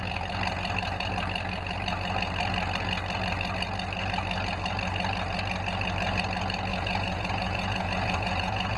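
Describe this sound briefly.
Ford V8 idling steadily through dual tailpipes. The engine has just been started after sitting unused for a long time and is still cold, with white vapour puffing from the pipes.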